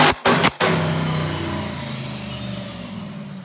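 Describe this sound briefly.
Monster truck engine revving hard in repeated swells, rising and falling in pitch. The sound breaks off and jumps abruptly several times.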